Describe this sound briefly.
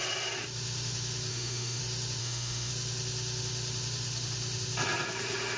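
Grizzly 2x72 belt grinder running steadily while an AEB-L stainless steel knife blank is pressed against the moving belt for profiling.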